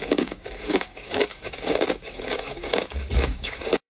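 Hard ice cubes being crunched between the teeth close to the microphone. A steady run of crisp crunches, about three a second, stops suddenly near the end.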